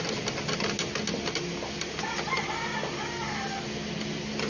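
A few sharp mechanical clicks from the Janome N3000 sewing machine being handled, then a rooster crowing faintly in the background about two seconds in, over a low steady hum.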